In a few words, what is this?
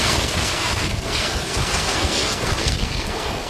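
jet engine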